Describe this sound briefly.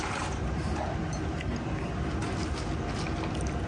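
Spoons clinking and scraping lightly against ceramic bowls over a steady background noise.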